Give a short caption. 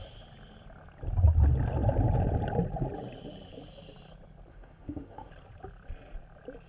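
Scuba regulator breathing underwater in cold lake water under ice.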